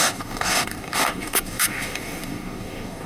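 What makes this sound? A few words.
camera handling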